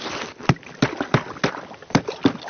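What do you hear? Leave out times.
Axe chopping into ice: about nine sharp, irregular strikes.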